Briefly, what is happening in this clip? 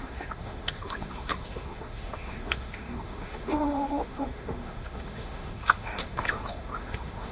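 Close-up eating sounds: crunching bites of raw cucumber and chewing of rice and curry, with sharp wet mouth clicks scattered throughout.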